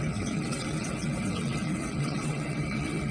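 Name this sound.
water tap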